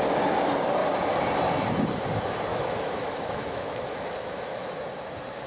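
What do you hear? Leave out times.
Container wagons of a freight train rolling past at speed, a loud steady rumble of wheels on rail.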